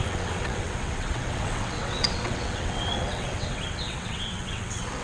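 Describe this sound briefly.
Birds chirping outside, many short high chirps over a steady low background rumble.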